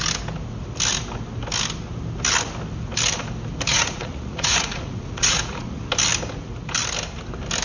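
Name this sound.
ratchet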